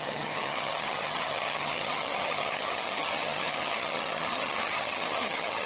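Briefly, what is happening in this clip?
Murchison River in flood: a steady rush of fast-flowing floodwater.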